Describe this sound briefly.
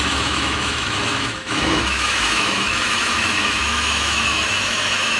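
Homgeek glass-jug countertop blender running, blending soaked black beans and water into a thick batter, with a steady high whine.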